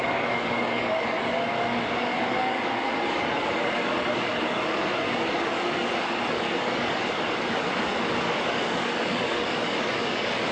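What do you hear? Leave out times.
Seoul subway electric trains running past station platforms: a steady rumble of steel wheels on rail.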